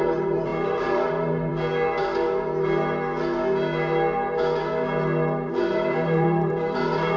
zionskirche, glocken
Zionskichplatz, Kirchenglocken, Sonntag Abend, 13.07.2008, 18:00
Reflexionen des Läutwerks an den gegenüberliegenden Häuserwänden.
13 July 2008, 18:00